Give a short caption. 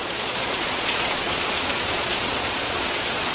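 Heavy rain falling steadily on garden plants and the water of a swimming pool: a continuous hiss with fine patter of drops.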